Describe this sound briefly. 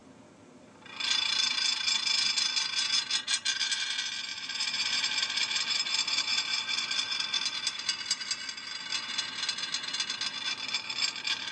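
Handmade glass spinning top that has tipped over and is whirling on its side, its glass body rubbing and chattering against a plate.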